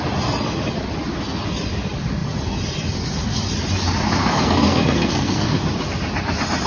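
Freight train rolling by: a steady, loud rumble and rattle of cars on the rails, with a deep low drone underneath.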